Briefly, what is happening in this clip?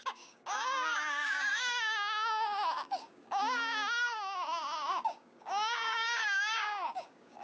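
A young infant crying hard in a fit.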